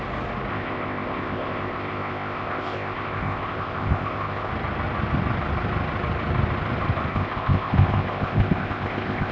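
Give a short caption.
Motor vehicle engine idling steadily, under a steady rushing noise.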